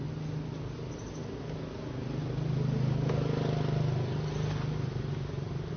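Engine of a passing motor vehicle, a steady low drone that grows louder toward the middle and then fades away.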